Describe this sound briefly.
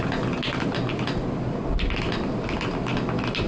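Typing on a GMMK Pro mechanical keyboard fitted with Gateron Milky Yellow linear switches, C3 stabilisers and PBT XDA-profile keycaps: a continuous, irregular run of keystrokes.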